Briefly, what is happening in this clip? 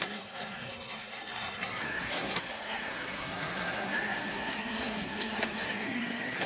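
Automated side-loader garbage truck picking up carts: the diesel engine revs up and down with each cycle of the hydraulic arm, giving repeated rising-and-falling whines, with clanks of carts and the arm throughout.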